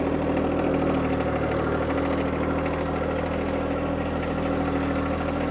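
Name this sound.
tractor engine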